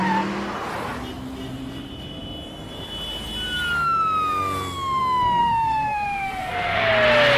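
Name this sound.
police siren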